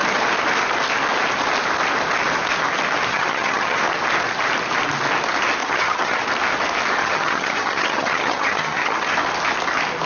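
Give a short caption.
Audience applauding: steady, dense clapping from a large crowd.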